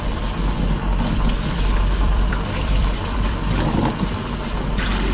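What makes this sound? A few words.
water tap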